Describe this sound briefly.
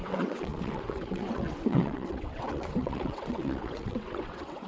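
Double-bladed kayak paddle pulling hard through river water, splashing and gurgling at each stroke unevenly, with water rushing along the kayak's hull.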